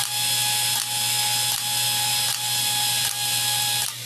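The electric payout motor of a 1937 Mills Golf Ball vendor slot machine runs with a steady whir, driving its worm gear. About every three-quarters of a second the arm on the gear comes round and strikes the ratchet with a sharp click, about six times in all, advancing it one step each revolution. The motor cuts off a little over three and a half seconds in.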